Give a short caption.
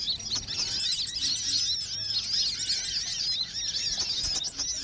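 Sunbirds (Indonesian 'kolibri') chattering and trilling in a dense, unbroken, high-pitched stream of rapid calls, with many voices overlapping. It is a bird-lure playback recording meant to draw small birds in.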